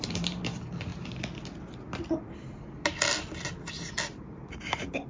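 Silver jewellery clicking and tapping on a hard tabletop as a ring and chain necklace are handled and set down: scattered light clicks, with a few louder clinks a little past halfway.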